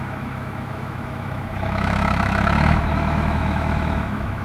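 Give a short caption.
Fendt tractor's diesel engine running as it tows a trailer past.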